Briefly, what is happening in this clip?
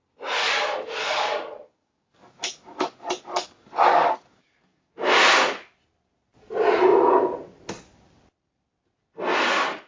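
Small magnetic balls clattering and snapping together as sheets of them are handled and shaped.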